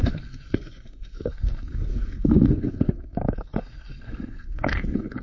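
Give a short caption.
Underwater sound of a diver swimming: water gurgling and rushing around the camera, with irregular knocks and louder bursts of bubbling.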